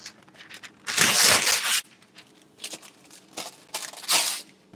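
Parchment paper rustling and crinkling as a sheet is pulled out and handled: one long rustle about a second in, then several shorter crinkles.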